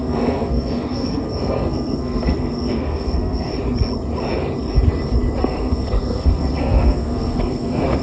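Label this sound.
insect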